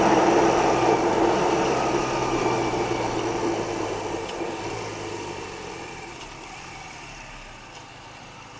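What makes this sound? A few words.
motorcycle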